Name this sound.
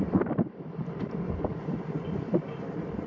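engine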